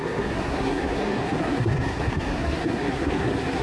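Steady low background hum of room noise, with no distinct events standing out.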